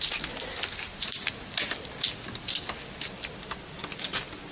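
A key being tried in a lock: a run of irregular light clicks and scrapes, the sharpest two about a second and a half to two seconds in.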